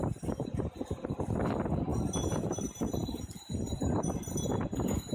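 Busy city street traffic: a dense, loud din with bells ringing now and then.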